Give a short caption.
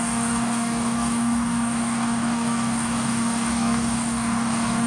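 Sakpattana KM AMT corn combine harvester running steadily while harvesting: an unchanging machine drone with a thin high whine above it.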